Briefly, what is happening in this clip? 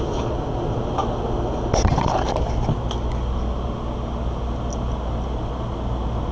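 Cat exercise wheel (One Fast Cat) turning under a walking kitten: a low, steady rumble.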